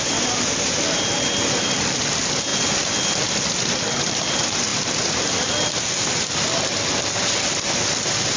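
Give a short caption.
Steady machine noise of an automatic kettle popcorn processing line running: a constant even hiss with faint humming tones.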